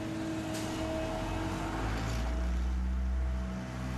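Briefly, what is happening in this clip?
Diesel engines of asphalt paving machines, an asphalt paver and a tandem steel-drum road roller, running steadily.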